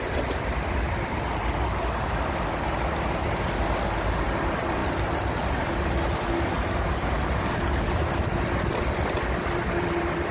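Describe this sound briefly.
Steady low rumble of wind and road noise on the microphone while riding an e-bike.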